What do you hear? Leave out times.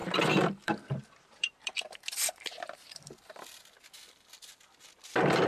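A run of separate clunks, knocks, rustles and scrapes from camp-kitchen gear being handled: a hard-sided cooler opened, food packages taken out and set down, and a portable gas grill set up on a tailgate tray.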